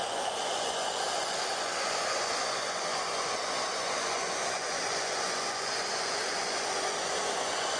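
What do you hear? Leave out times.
Plunge router running at speed while it is slid across an end-grain cutting board on a flattening sled, taking very shallow skimming passes of about a tenth of a millimetre. Its steady whine sits over the rush of a shop vacuum that switches on automatically with the router.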